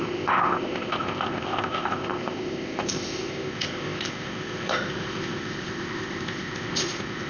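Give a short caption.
Metal tongs clicking and scraping against a cast iron skillet as portobello mushroom caps are turned.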